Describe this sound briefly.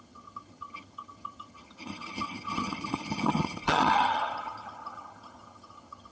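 A hunting dog's beeper collar beeps rapidly and steadily at one high pitch while the English setter holds point.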